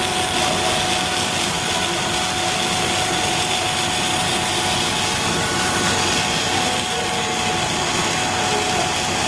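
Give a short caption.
Core-filling snack extruder production line machinery running: a loud, steady whir with a few held tones.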